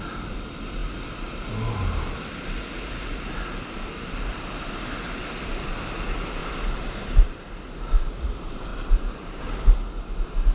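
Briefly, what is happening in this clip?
Shallow surf washing in: whitewater and foam rushing over the sand close to the microphone.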